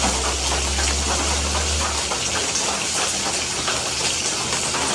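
Pork slices sizzling and crackling in hot oil in a frying pan as they brown. A steady low hum sits under it, strongest for the first couple of seconds.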